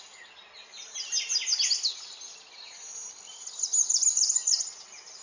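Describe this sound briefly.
Birdsong recording: birds chirping and trilling over a faint steady hiss.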